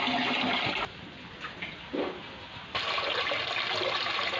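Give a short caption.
Tap water running and splashing into a stainless-steel bowl as raw chicken pieces are rinsed.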